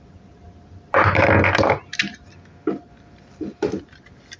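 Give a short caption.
Plastic toy locomotive parts being handled on a hard tabletop: sharp clicks and clatter.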